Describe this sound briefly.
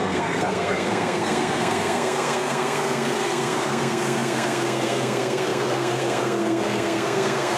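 A pack of dirt-track sport modified race cars, V8 engines running together under racing throttle as the field circles the oval. The sound stays loud and steady, with engine pitches rising and falling as cars accelerate past and lift for the turns.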